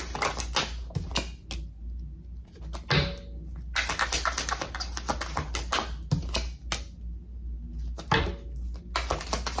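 A deck of tarot cards being shuffled by hand: bursts of rapid flicking clicks as the cards slide past each other, with a couple of louder single taps.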